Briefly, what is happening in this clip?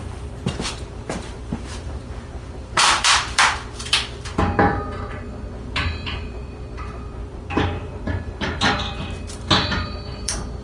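Metal knocks and clinks as a Jaguar 5.3 L V-12 crankshaft is handled and set down into the engine block's main bearings.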